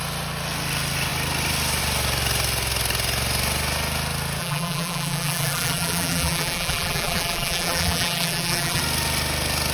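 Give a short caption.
Petrol engine of a tracked stump grinder running at full throttle while its cutter wheel grinds into a stump.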